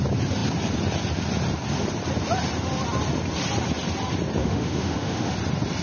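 Strong wind rumbling on the microphone over a rough sea, with waves surging and breaking against the rocks of a stone breakwater.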